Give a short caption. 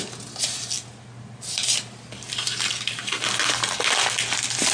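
Clear plastic wrapping crinkling and tearing as it is handled and pulled off packaged art supplies. The rustling comes irregularly, with a couple of short pauses.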